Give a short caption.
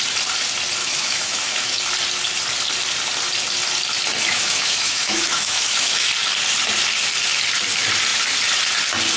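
Beef liver pieces sizzling steadily as they fry in a pan, stirred with a wooden spatula that now and then knocks or scrapes against the pan.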